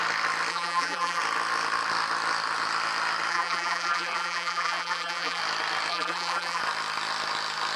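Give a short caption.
DeWalt DCF809 Atomic compact impact driver hammering steadily under load as it bores a 1¼-inch speed bore bit into a wooden beam.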